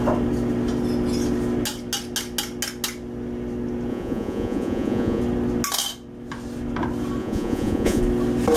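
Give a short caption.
A metal fork clinking against a bowl in a quick run of about seven sharp strikes, as egg is worked out of the bowl into a frying pan, over a steady low hum.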